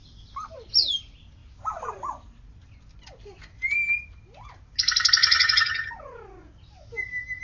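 Timneh African grey parrot whistling: a run of short falling whistles, a rising whistle about four seconds in, a loud buzzy trill about five seconds in, and a held high whistle near the end.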